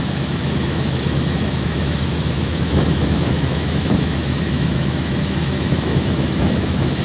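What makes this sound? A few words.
ambient noise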